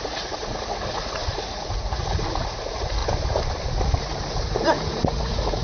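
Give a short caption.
Pair of bullocks and a wooden plough sloshing and splashing through flooded paddy mud, a steady wet churning.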